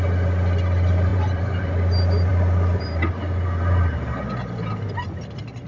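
Diesel dump truck engine running with a steady low hum as it works the hoist to tip the loaded bed; the hum drops away about four seconds in, leaving a quieter stretch with a few faint clicks.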